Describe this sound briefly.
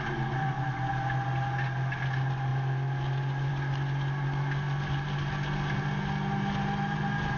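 Mazda MX-5 race car's four-cylinder engine heard from inside the cabin at racing speed, its note rising and falling as the car accelerates, changes gear and slows for corners, over a constant rush of road and wind noise.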